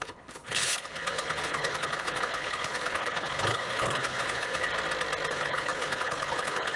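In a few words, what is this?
moped engine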